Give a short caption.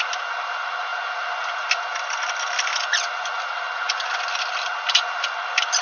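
Scattered light clicks and knocks of a teak block and hand tools being handled on a wooden workbench and set in the bench vise, over a steady hum.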